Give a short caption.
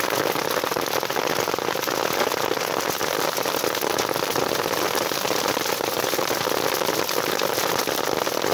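Hail and rain pelting grassy ground, a steady dense patter of countless small hits.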